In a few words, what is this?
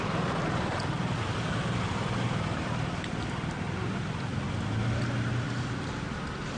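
ambient noise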